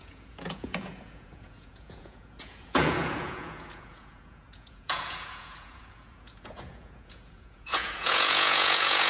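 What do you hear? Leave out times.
Tools clicking and knocking on metal.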